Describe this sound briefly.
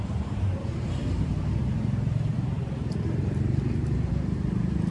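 Road traffic passing: a steady mix of vehicle engines and tyre noise.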